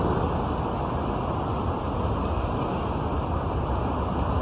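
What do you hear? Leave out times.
City street traffic heard from above: a steady hum of passing cars.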